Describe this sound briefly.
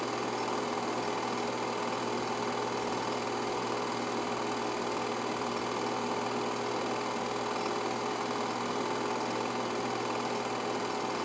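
Home-movie film projector running steadily, its motor and film-transport mechanism making an even mechanical whirr.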